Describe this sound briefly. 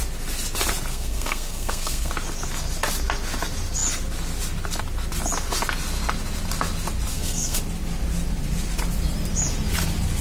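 A sheet of origami paper handled and folded by hand: rustling, crinkling and sharp crease clicks at irregular moments.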